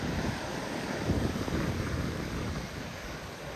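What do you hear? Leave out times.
Caspian Sea surf breaking and washing up a flat sandy beach in a continuous wash.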